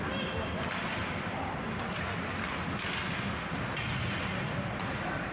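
Ice hockey play in an echoing indoor rink: about five sharp clacks of sticks and puck, the loudest about three and a half seconds in, over steady rink noise with distant voices.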